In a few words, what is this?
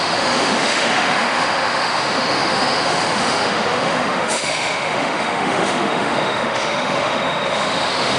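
factory machinery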